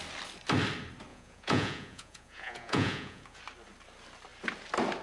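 A series of loud thuds or bangs: four heavy ones, the first three about a second apart and the last after a longer gap, with a few lighter knocks between them.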